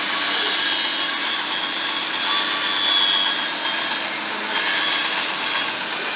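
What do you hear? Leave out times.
Band saw running and cutting a curve through a sheet of plywood, a continuous cutting noise over the steady hum of the saw's motor.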